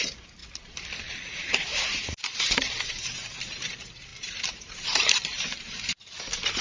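Dry fallen leaves crunching and rustling in irregular bursts.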